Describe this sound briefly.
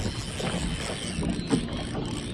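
Water slapping against a plastic kayak hull under a steady rumble of wind on the microphone, with a few light knocks.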